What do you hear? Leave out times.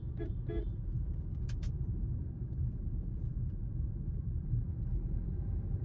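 Steady low rumble of a car's engine and tyres heard from inside the cabin while driving on a paved road.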